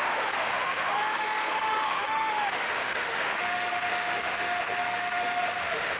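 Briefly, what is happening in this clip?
Large arena audience applauding steadily.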